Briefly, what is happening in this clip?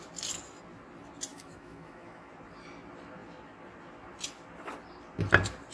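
A small plastic part being cut and handled with hand tools on a rubber repair mat.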